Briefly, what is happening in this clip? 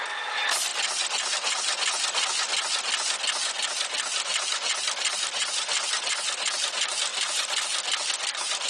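Automatic through-hole component insertion machine running, its insertion head clattering in a rapid, even rhythm as it cuts and inserts taped components into a circuit board.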